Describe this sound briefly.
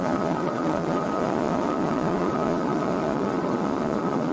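Ransomes, Sims & Jefferies steam traction engine running, a continuous noisy mechanical rumble with a faint steady high tone.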